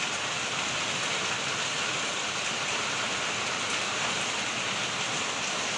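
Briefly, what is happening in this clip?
Steady heavy rain drumming on a tin roof, a dense hiss. Low rumbles of thunder sound under it.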